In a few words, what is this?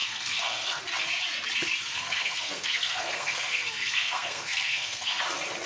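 hand milking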